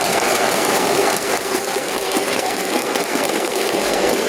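Spectators applauding after a rally ends, a dense patter of many hands clapping.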